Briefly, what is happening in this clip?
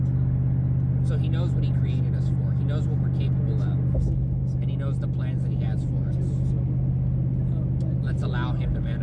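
Steady low drone of road and engine noise inside a moving vehicle's cabin at highway speed.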